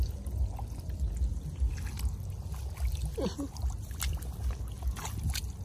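A hand sloshing and patting in shallow muddy paddy water among rice straw: scattered small splashes and trickles over a low rumble.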